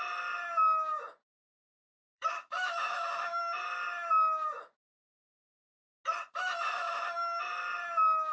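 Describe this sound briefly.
Rooster crowing.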